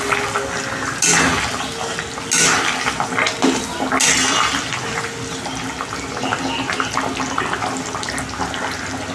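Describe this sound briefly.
Curry gravy bubbling at a simmer in a kadai over a steady low hum, while a metal spatula stirs the dhoka pieces.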